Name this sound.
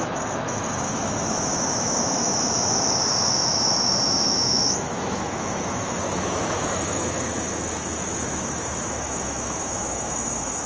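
cicada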